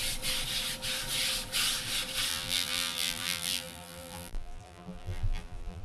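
A whole raw octopus being kneaded and scrubbed by hand in rice bran in a stainless steel bowl: gritty rubbing strokes, about two or three a second, scouring off the octopus's slime. The scrubbing stops abruptly about four and a half seconds in, followed by a few soft knocks.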